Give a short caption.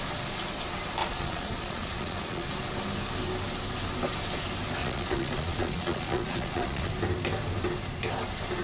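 Spice paste frying in oil in a non-stick wok with a steady sizzle, while a wooden spatula stirs it, scraping and tapping against the pan now and then. The masala is being fried down until the oil separates.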